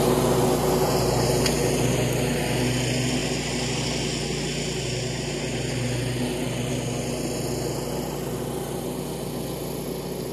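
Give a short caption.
Scag zero-turn riding mower running steadily with its blades engaged while cutting grass.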